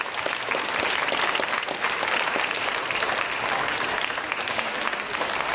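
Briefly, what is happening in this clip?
Audience of middle-school students applauding: a dense, steady patter of many hands clapping.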